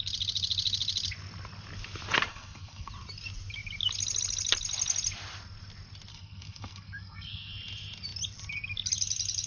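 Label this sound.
bird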